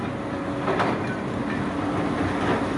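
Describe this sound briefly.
Hyundai 220 crawler excavator's diesel engine running steadily under load while its steel bucket scrapes and knocks against a rock face, with irregular clattering of loose rock throughout.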